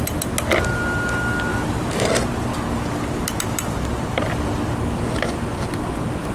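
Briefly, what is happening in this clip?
Ratchet socket wrench clicking in several short, rapid runs as it works a skateboard truck's kingpin nut loose.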